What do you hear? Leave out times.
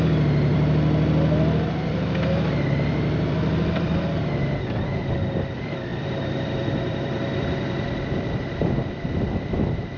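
Honda Gold Wing motorcycle under way, engine running with wind and road noise.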